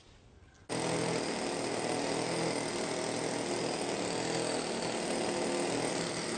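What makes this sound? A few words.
rock drill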